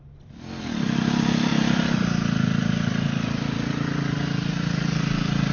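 BMW G 310 GS's single-cylinder engine idling steadily, coming in just under half a second in, after an oil change with fresh oil circulating.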